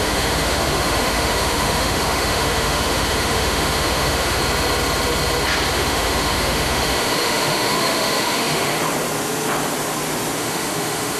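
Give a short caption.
Haas EC1600 horizontal CNC machining center running a test program, its spindle turning at about 1500 to 2000 RPM with a steady whine over a low hum; it sounds excellent.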